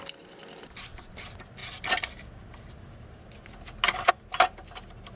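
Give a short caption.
Irregular sharp clicks, clinks and scrapes of hands and tools working the plastic fender liner and fasteners inside a car's front wheel well, to get at the battery behind it.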